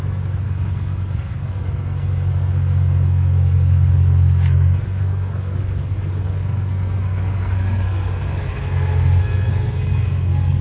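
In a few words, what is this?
combine engine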